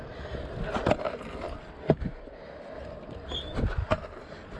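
Stunt scooter's wheels rolling on smooth concrete with a steady rumble, broken by a few sharp clacks, the loudest about two seconds in.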